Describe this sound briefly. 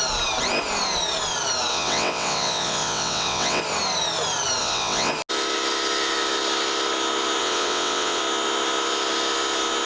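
Electric pressure washer running while spraying foam through a foam cannon, a steady motor-and-pump drone.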